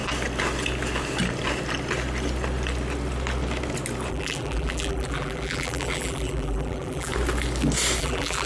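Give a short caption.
A fried chicken drumstick in seasoned powder coating being bitten and chewed close to the microphone: repeated bites and chewing.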